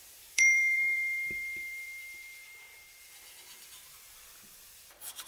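A single bell-like ding about half a second in: one clear high tone that rings out and fades over about three seconds. Faint quick clicking follows near the end.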